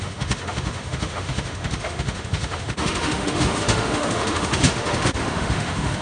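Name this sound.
tractor engine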